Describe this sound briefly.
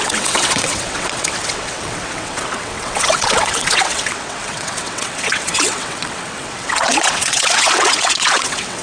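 A hooked fish thrashing and splashing at the water's surface as it is played to the bank, in short bursts.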